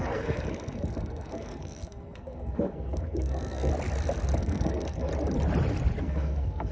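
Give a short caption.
Wind buffeting the microphone on a small boat at sea: a steady, gusty rumble that rises and falls, with the sea's wash beneath it.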